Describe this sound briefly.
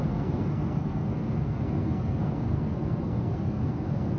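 Steady low drone inside the economy cabin of a four-engine Boeing 747-400 in cruise: engine and airflow noise.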